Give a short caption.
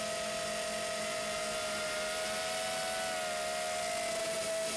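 Racing quadcopter's four Cobra 2204 2300kv brushless motors spinning DalProp 5040 three-blade props, heard close from a camera mounted on the quad: a steady high whine.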